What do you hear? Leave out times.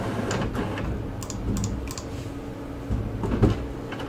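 Typing on a computer keyboard.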